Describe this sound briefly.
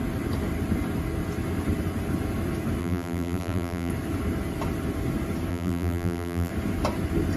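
A steady low machine hum, with a few faint light clicks as a muffler mount bolt is turned out by hand.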